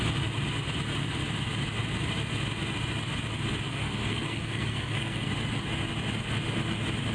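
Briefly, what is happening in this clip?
Claas Lexion 460 combine harvester running steadily under load while cutting and threshing grain: a constant diesel engine hum mixed with the rush and whir of the header and threshing machinery.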